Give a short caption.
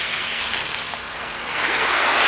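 Small waves breaking and washing up onto a sandy beach.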